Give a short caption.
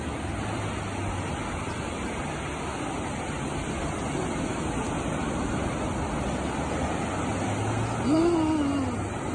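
Ocean surf breaking on a beach, a steady wash of noise, with patchy low rumble underneath.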